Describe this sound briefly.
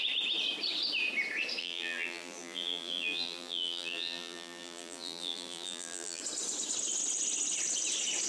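Several birds chirping and singing at once: quick high calls and rapid rattling trills overlapping, swelling and fading in loudness.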